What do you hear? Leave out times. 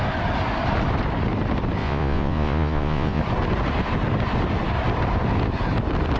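An oncoming train's horn holds one steady note.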